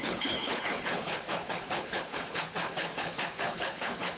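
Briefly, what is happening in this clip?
Narrow-gauge steam train rolling past with a fast, even rhythmic clatter.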